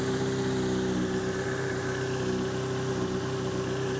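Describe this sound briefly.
Honda CBR1000RR's inline-four engine running steadily at idle, its pitch flat. It is running so the water pump circulates fresh coolant and burps the air bubbles out of the cooling system after a coolant flush.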